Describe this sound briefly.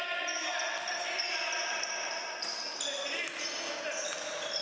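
A basketball game in a large gym hall: the ball bouncing on the court and players calling out.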